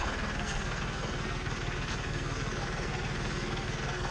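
An engine idling steadily, with a fast, even low pulse and no change in speed.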